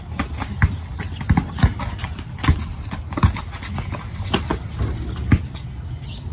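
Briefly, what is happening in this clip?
A basketball bouncing on a concrete driveway in a pickup game.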